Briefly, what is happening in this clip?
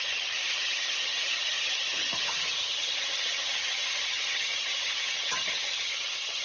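Skinless chicken thighs and drumsticks sizzling in hot canola oil in a stainless steel pan: a steady frying hiss, with a few light clicks scattered through it.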